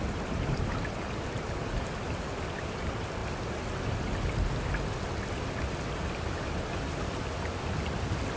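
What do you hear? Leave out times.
Recorded rain falling steadily, an even hiss of drops.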